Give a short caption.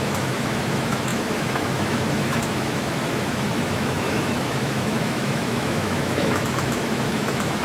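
Steady hiss of open studio microphones, with a few faint ticks.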